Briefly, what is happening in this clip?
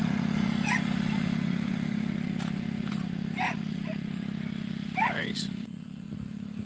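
Polaris Ranger side-by-side's engine running with a steady drone as it tows a roping dummy, swelling and easing with the throttle.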